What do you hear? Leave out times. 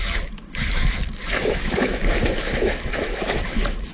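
Spinning reel being cranked to retrieve a lure, its gears whirring with many small clicks and rattles.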